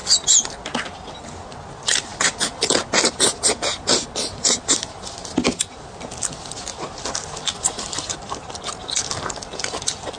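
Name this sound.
slurping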